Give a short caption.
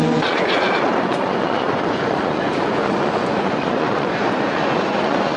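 Fiat Punto Abarth race car engine revving hard on track, its note climbing and dropping with gear changes.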